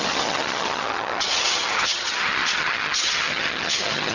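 Footsteps crunching on shingle pebbles, a crunch about every half second or so from about a second in, over a steady rush of surf washing on the stones.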